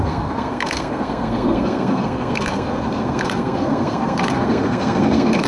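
Southern Railway King Arthur class 4-6-0 steam locomotive 30777 Sir Lamiel approaching under steam with an express, heard as a steady rumble that begins to grow louder near the end. Five or so sharp clicks come at irregular intervals over it.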